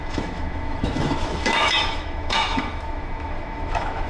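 Metal parts knocking and clinking together as they are handled in a box, several clanks with a short metallic ring, the loudest about two seconds in and another half a second later.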